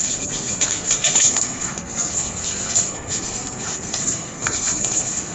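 Marker pen scratching as it writes on small plastic bags of diamond painting drills, with faint plastic rustling, a little louder near one and a half seconds in.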